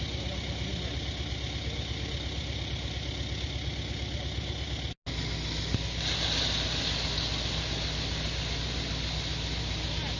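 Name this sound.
concrete mixer truck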